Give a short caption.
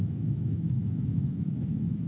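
Insect chorus of steady, high-pitched trills over a low steady rumble.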